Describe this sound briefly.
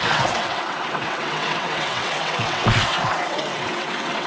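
Two wooden spatulas stirring and folding cooked black sticky rice through hot coconut-sugar syrup in a pan: wet scraping and squelching, with a few light knocks of wood on the pan, over a steady hiss.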